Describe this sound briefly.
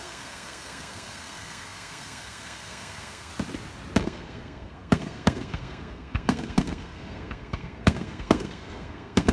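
Water running over a small rock cascade.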